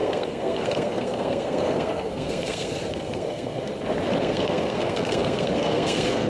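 Mountain bike descending a loose gravel singletrack: tyres crunching over stones and the bike rattling in quick small clicks, over a steady rush that swells over the last couple of seconds.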